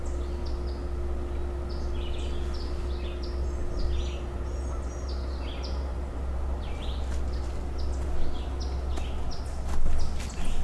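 Small songbirds chirping in quick, short, high calls through the first half. From about seven and a half seconds in, a run of close, sharp footstep-like knocks on the trail takes over and is louder. A steady low rumble runs underneath.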